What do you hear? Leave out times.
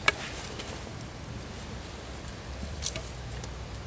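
Bushcraft knife being knocked down through a small stick to split it.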